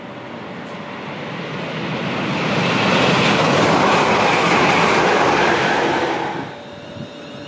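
London Midland Class 350 Desiro electric multiple unit passing through at speed: the wheel, rail and air noise swells to a peak about four seconds in, then falls away sharply after about six and a half seconds as the train clears.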